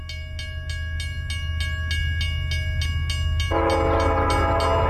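Railroad crossing bell ringing at about three strokes a second over a low rumble that grows louder. About three and a half seconds in, a diesel locomotive's air horn starts and sounds as a loud held chord.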